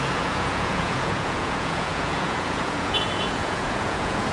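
Steady outdoor hiss of street traffic and air, with a short high chirp about three seconds in.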